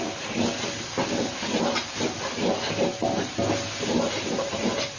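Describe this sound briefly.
A metal spatula scrapes and stirs spice paste frying in oil in an aluminium wok: a steady sizzle under repeated scraping strokes with a light metallic ring.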